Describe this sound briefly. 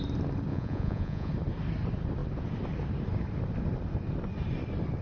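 Heavy wind buffeting the microphone of a camera moving along a road, with the low rumble of travel underneath.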